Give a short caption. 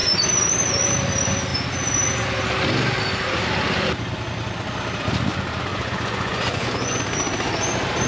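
ATV engines running at low throttle as quads crawl one after another down a rutted, muddy trail. One passes close by.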